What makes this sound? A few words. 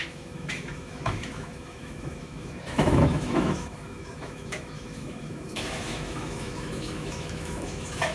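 dishes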